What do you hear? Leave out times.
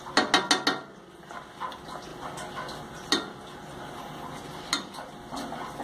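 Knocks and clinks from an aluminium saucepan on a gas stove as condensed milk is squeezed in from a carton and stirred with a spatula.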